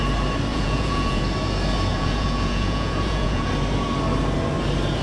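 Steady low mechanical hum with a thin, faint whine held over it until about four and a half seconds in.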